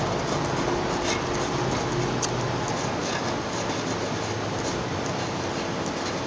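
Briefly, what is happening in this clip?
Fountain pen nib scratching on paper as letters are written by hand: a faint dry scratch with small ticks from each stroke.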